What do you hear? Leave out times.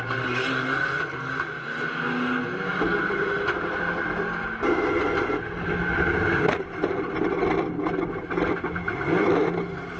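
Volvo 240 estate banger-racing car's engine running hard, heard from inside the stripped cabin with loose panels rattling.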